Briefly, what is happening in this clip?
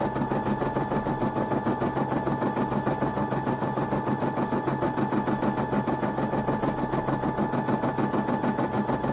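Brother Disney M280D embroidery machine stitching out a design: a rapid, even run of needle strokes over a steady hum.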